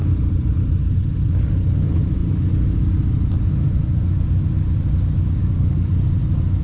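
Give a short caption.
Car engine idling steadily close by.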